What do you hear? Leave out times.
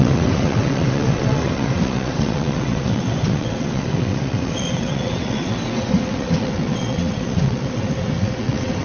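Train running on the rails with a steady low rumble.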